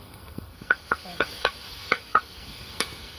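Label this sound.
knife chopping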